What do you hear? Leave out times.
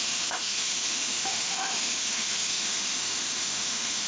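T-bone steak sizzling steadily as it sears in avocado oil in a hot cast iron skillet, a continuous high frying hiss. A few light clicks and pops stand out here and there.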